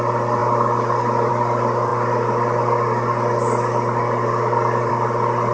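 Steady low mechanical hum with an even hiss, with a brief high chirp about three and a half seconds in.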